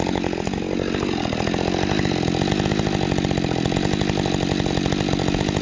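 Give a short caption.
Husqvarna 550 XP Mark II two-stroke chainsaw running continuously at high revs, its pitch dipping and recovering again and again as it works through wood.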